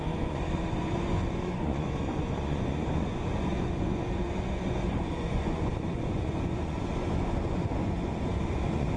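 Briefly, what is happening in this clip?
Suzuki Bandit 600's inline-four engine running as the motorcycle rides along.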